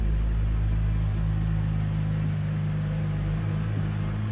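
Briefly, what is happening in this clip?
2010 BMW 328xi's 3.0-litre inline-six idling steadily, heard first from the cabin.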